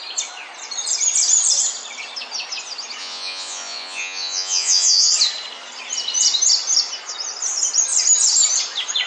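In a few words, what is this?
bird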